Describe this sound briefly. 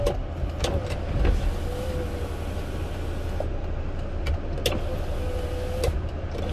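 Inside a Hyundai car's cabin.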